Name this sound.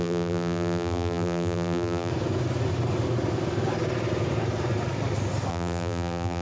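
motor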